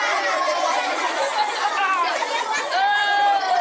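A group of children laughing and chattering together, with one child's high voice drawn out and slowly falling in pitch near the end.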